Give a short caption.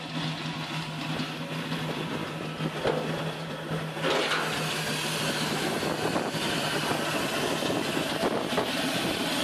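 1948 Nash six-cylinder engine running noisily with no exhaust fitted.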